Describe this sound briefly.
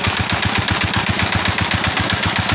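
A paddy-field tractor engine running steadily, with rapid, evenly spaced firing beats.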